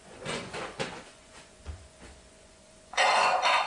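A few soft clicks in near quiet, then about three seconds in a kitchen faucet suddenly runs loudly for almost a second as a utensil is rinsed under it.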